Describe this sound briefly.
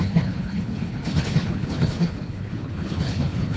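Freight train's container flat wagons and tank wagons rolling past close to the track: a steady rumble of steel wheels on rail, broken by repeated clacks as the wheelsets cross the rail joints.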